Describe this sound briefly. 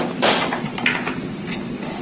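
Room tone with a low steady hum.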